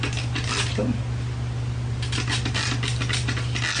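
Plastic trigger spray bottle pumped in quick squirts, each a short hiss of mist, in a run in the first second and another past the middle.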